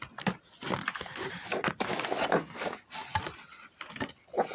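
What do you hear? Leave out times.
Doll packaging being handled and taken apart: cardboard backing card and plastic pieces scraping, rustling and tearing.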